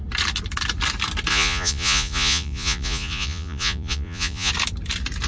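A mouth chewing a peanut-butter protein bar with cookie pieces close to the microphone: irregular soft clicks and crunches, over a low steady hum.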